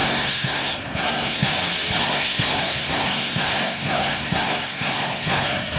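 NZR AB-class steam locomotive venting steam: a loud, steady high-pitched hiss that starts a moment in and dips briefly about half a second in, with a soft regular knocking underneath, about two to three beats a second.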